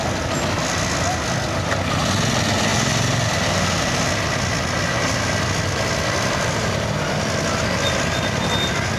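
Motorcycles with sidecars riding slowly past one after another, their engines running at low speed in a steady continuous din.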